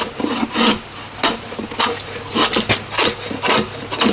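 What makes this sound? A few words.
bark stripping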